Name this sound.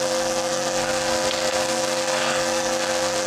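electrical hum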